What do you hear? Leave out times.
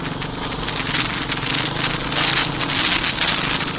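Enduro dirt bike engines running at low speed on a grassy track, the rider's own bike closest.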